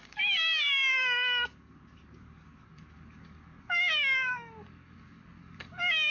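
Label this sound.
cat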